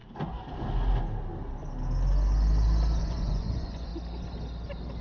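Sailboat's inboard engine started with the panel starter button: it cranks briefly, catches about one and a half seconds in, and then runs steadily.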